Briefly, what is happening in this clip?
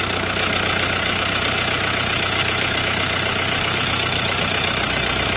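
Farm tractor engine running steadily at a low speed, heard close up from the hood.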